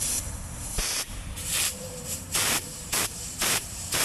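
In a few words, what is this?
compressed air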